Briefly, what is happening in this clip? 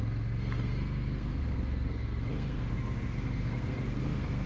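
Adventure motorcycle engine running under load on an off-road trail.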